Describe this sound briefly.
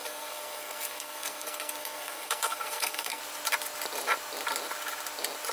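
Scattered light clicks and taps of glue-spread red oak strips being picked up and laid together on a workbench, over a faint steady hum.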